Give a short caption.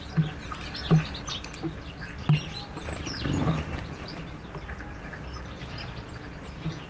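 European goldfinch pecking at sunflower seeds in a feeder bowl: irregular taps and seed-shell cracks.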